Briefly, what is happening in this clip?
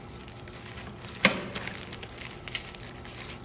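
A knife cutting through a red onion: irregular crunching and crackling of the crisp layers and dry skin.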